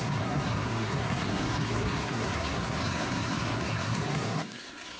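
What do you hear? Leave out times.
Beef and scallions frying in a small skillet over a gas burner, a steady sizzle with small crackles, while a flour tortilla is pressed down on top.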